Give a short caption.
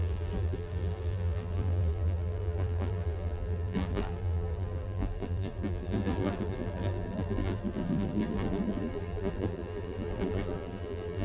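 Railroad motorcar (track speeder) running along the rails: a steady mechanical drone with a heavy low rumble, and now and then a sharp click as the wheels pass over rail joints.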